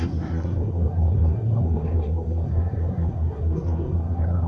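Steady low rumble inside a Cablebús gondola cabin as it rides along its cable.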